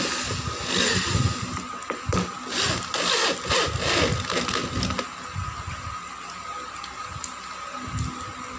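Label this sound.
power drill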